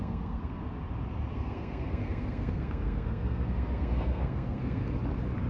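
Street traffic: cars driving past close by, a steady road noise with low rumble.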